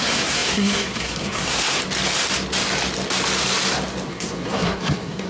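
Plastic cling film crinkling and rustling as a wrapped tray of raw tuna is handled and carried, in short bursts, followed about four and a half seconds in by a low knock as a refrigerator door is opened.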